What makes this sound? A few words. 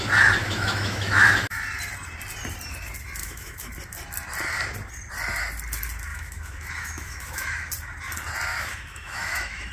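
crow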